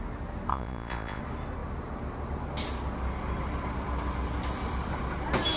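City transit bus running at a stop with a steady low engine rumble. Its air system hisses briefly about three seconds in and again near the end as it comes to rest with its doors open.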